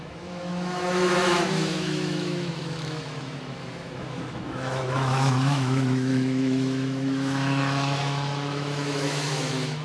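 Small-engined vintage production sports cars racing past one after another. Each engine note swells and fades in turn, and the loudest pass comes about halfway through.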